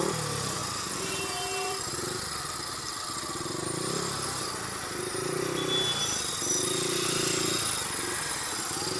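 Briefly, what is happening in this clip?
A motorcycle engine running at low speed in slow, congested street traffic, with repeated short horn beeps from the surrounding vehicles.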